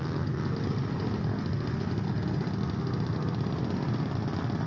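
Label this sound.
motorcycle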